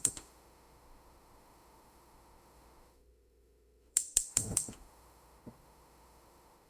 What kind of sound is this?
Sound effects > Objects / House appliances
FOODCook spark pop squeak hiss vibration echo tapping
The stove turns on with sparks and tapping, producing the sound of metal and gas igniting. Mexico City.
squeak, hiss, echo, tapping, vibration, pop, spark